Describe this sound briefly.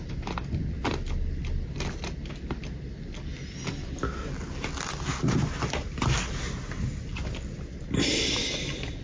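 Light plastic clicks and small knocks as a rubber-tyred wheel is handled and pushed onto the front hub of an HPI WR8 Flux RC rally car chassis.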